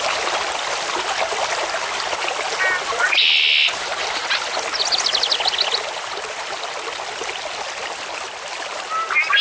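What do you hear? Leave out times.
Nature-sound ambience: a steady hiss like running water.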